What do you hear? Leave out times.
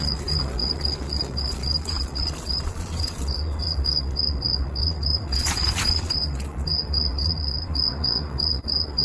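A cricket chirping in a fast, even pulsing trill that runs on with only brief breaks, over a low steady hum.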